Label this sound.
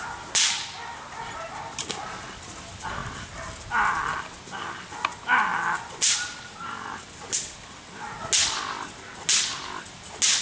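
whip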